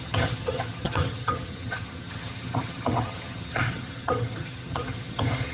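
Chicken gizzards sizzling in a nonstick wok while a wooden spatula stirs them, scraping and tapping against the pan every half second or so, with one sharp knock about a second in.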